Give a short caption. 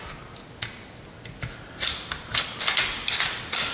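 An Allen wrench clicking and scraping in a screw head as a receiver screw is backed out of a USFA Zip .22 pistol. Irregular small clicks and knocks of the wrench and gun parts being handled follow.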